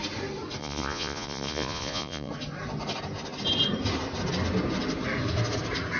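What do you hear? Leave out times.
A colouring pencil scratching back and forth across paper in quick shading strokes, filling in the saffron stripe of a flag drawing.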